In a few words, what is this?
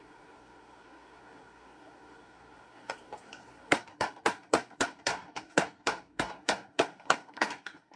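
hammer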